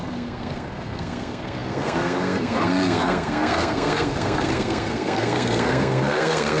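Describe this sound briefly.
ZDZ 195cc two-stroke petrol engine of a large-scale CARF Extra 330LX aerobatic model plane in flight, its propeller drone rising and falling in pitch and loudness as the plane throttles and manoeuvres.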